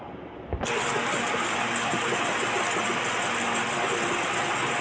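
A wire whisk beating thick egg-and-besan batter in a steel bowl, a steady swishing, starting after a sharp click about a second in.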